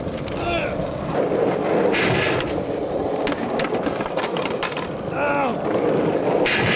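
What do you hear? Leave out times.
Skateboard rolling on concrete, with repeated sharp clacks of the board and a few short scrapes as a skater works tricks on a low ledge.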